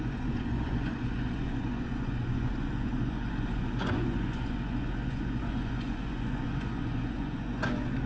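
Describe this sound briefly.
JCB backhoe loader's diesel engine running steadily while the backhoe arm digs.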